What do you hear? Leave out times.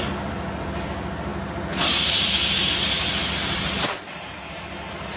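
A four-cavity semi-automatic PET bottle blow-moulding machine running through a cycle.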